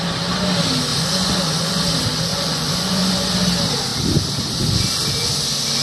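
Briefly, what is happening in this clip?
Tata Hitachi TL340 wheel loader's diesel engine running and revving up and down as it works a gravel pile.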